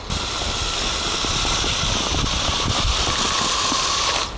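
Electric Lego train motor and gears whining steadily as the locomotive pushes its plough through snow, with scattered low knocks. The whine starts abruptly about a quarter second in and drops away near the end.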